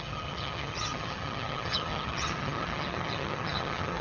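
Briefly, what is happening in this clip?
A Matterhorn Gotthard Bahn train approaching.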